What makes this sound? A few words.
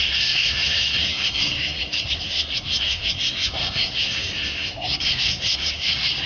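magpie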